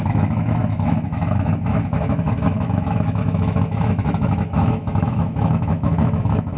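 A race car engine running loud and steady, with frequent sharp crackles and clicks through it. It fades out at the very end.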